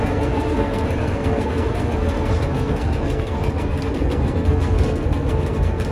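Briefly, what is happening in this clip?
Electric rack railcar of the Pilatus cogwheel railway running on its steep toothed track, heard from inside the car: a steady low rumble with a constant whine from the drive.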